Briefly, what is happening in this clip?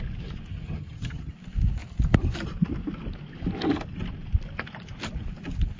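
Wind and water noise around a small outrigger fishing boat, a steady low rumble, with scattered clicks and knocks as a longline is hauled in by hand and coiled into the boat.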